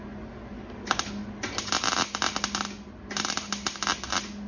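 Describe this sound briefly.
MIG welder tack-welding thin sheet-metal hood panels: two bursts of rapid crackling.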